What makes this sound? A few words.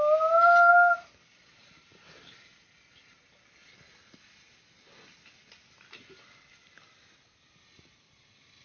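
toy train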